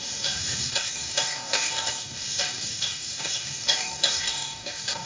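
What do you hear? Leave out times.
Two spatulas chopping and stirring egg and chicken bhurji on a hot flat griddle: rapid, irregular clacking strikes against the griddle plate over steady sizzling.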